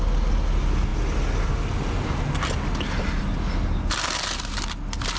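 A vehicle engine idling with a steady low hum, under the crinkling and crunching of plastic packaging being handled; the crinkling is loudest about four seconds in.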